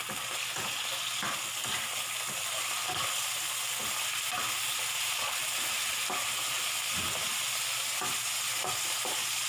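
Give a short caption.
Chicken pieces sizzling as they sauté in a frying pan on a gas burner.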